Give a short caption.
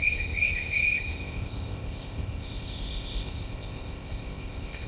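Crickets chirring steadily.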